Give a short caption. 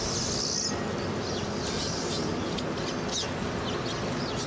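Flock of pine siskins feeding on sunflower seed on the ground.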